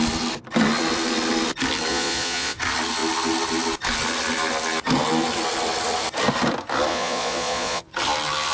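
Cordless electric ratchet spinning out the timing cover bolts. The motor runs in about nine bursts of roughly a second each, with brief breaks between them.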